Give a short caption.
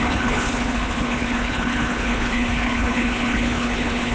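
Heavy vehicle engines running, a dump truck and a forklift among them, over a steady machinery hum.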